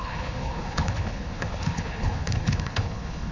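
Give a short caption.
Keystrokes on a computer keyboard: irregular bursts of typing with short clicks at an uneven pace, as terminal commands are entered.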